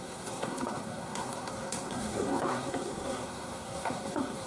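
Spatula stirring cooked spinach and vegetables in a non-stick kadai, giving light, irregular clicks and scrapes against the pan, roughly two a second.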